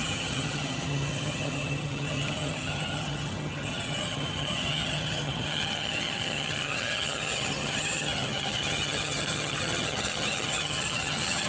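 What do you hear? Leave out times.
Scale RC crawler trucks working over rocky dirt, their electric motors and gearboxes giving a steady high whine.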